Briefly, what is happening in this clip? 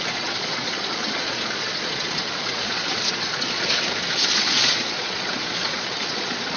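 Steady rushing noise like running water.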